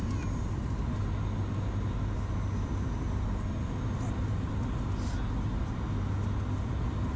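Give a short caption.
Steady in-flight cabin noise of a Boeing 737 MAX 8 heard from a window seat beside the wing: a deep, even rumble of airflow and CFM LEAP-1B engines with a faint steady hum.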